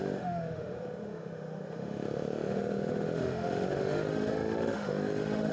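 Kymco Agility 50 scooter engine running under way, with a freshly fitted cylinder. Its pitch climbs as the throttle opens and drops sharply when it is eased off, about half a second in and again near the end.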